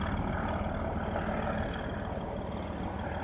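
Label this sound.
engine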